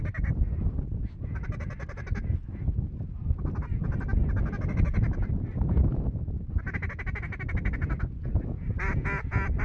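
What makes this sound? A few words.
duck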